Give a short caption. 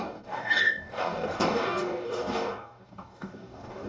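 Amiga 2000 case cover being slid off its chassis.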